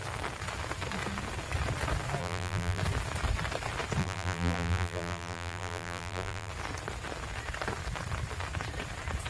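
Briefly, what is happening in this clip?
Steady rain falling, thick with small drop impacts, over a low rumble.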